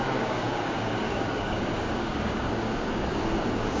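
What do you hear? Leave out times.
JR East MUE-Train test electric train running away down the line.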